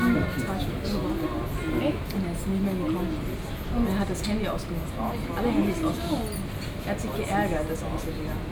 Berlin, Cafe Kotti
cafe kotti, at zentrum kreuzberg, 1 floor above street level, sunday ambience
Berlin, Deutschland, 9 October, 13:00